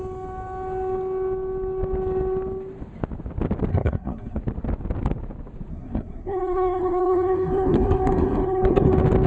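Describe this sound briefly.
WAP-4 electric locomotive's horn sounding two long, steady single-note blasts.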